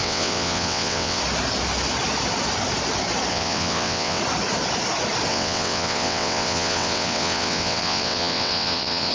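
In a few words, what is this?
rain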